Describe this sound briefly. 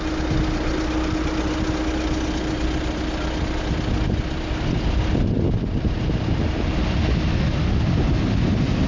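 Jet noise from a Boeing 747-400 freighter's four engines at takeoff thrust.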